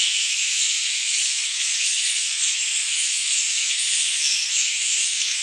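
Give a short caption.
Steady high-pitched hiss, even in level, with no low sound beneath it.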